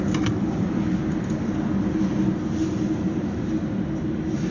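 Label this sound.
tram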